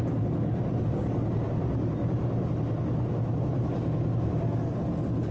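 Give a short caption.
Steady running noise inside an MTR East Rail MLR (Metro-Cammell) electric multiple unit at speed: a continuous low traction-motor hum over wheel-on-rail rumble.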